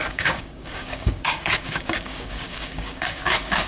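Wire whisk beating runny batter in a plastic bowl: quick irregular clicks and taps of the wires against the bowl, with wet slapping of the mix.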